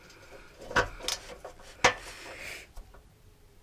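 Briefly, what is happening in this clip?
WD-40 aerosol giving a few short, faint hisses onto a rusty exhaust clamp bolt.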